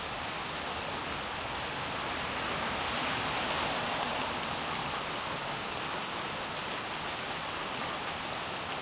City night rain stereo 2
city, field-recording, nature, rain, storm, weather